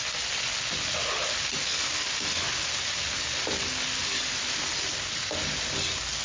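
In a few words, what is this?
stir-frying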